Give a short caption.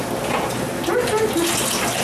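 Kitchen faucet running in a steady stream into a small plastic bucket held under the tap, filling it with water.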